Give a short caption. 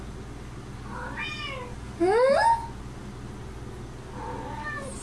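Domestic cat meowing repeatedly.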